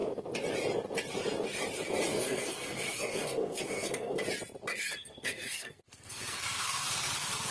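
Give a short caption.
A flat metal spatula scrapes and spreads oil across a hot iron tawa.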